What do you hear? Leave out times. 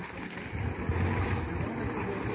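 Toyota pickup truck's engine running as it turns across a muddy dirt road, its low hum coming and going, with wind rumbling on the microphone.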